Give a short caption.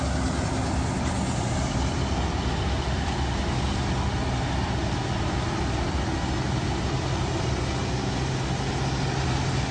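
Bizon Rekord Z058 combine harvester at work, its diesel engine running steadily at working revs along with the machinery's whir as it drives past.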